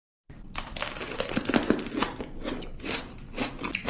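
Close-miked eating sounds: biting into and chewing juicy plums, a dense run of quick wet crunches, clicks and smacks that starts suddenly about half a second in.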